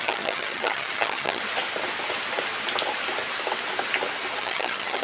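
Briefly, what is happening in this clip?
A cow being milked by hand, the milk squirting in thin jets into a plastic bucket of frothy milk, heard as a continuous hissing patter.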